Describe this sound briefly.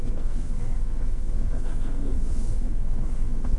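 Interior sound of a Toei city bus running: a steady low engine and road rumble with scattered small knocks and rattles.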